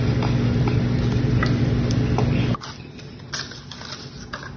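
Wooden spoon stirring thick brownie batter in a mixing bowl, faint scrapes and small knocks over a steady low hum; it cuts off suddenly nearly three seconds in, followed by faint light ticks of paper cupcake liners being set into a muffin tin.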